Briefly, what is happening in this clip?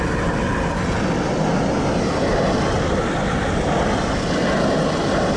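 Rescue helicopter hovering, heard from on board: steady, loud rotor and turbine noise with a slowly wavering, sweeping hiss in the upper range.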